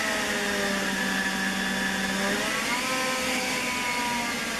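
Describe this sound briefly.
Atlas 80V brushless cordless leaf blower running with a steady whine.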